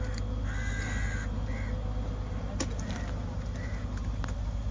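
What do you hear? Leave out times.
Crows cawing.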